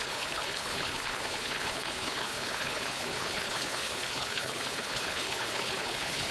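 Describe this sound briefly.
Oil deep-frying in a rectangular aluminium mess tin over a gas camp stove: a dense sizzle with many small crackles, over the burner's steady hiss.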